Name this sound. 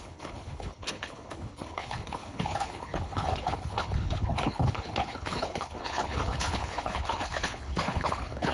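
horse hooves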